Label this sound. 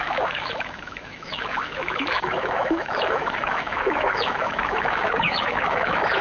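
water splashing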